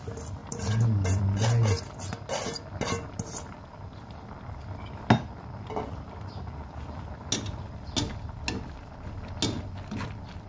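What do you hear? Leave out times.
Metal spoon stirring pumpkin and moringa leaves in coconut milk in a metal pot, with irregular clinks and scrapes against the pot's side over the low bubbling of the already-boiling liquid.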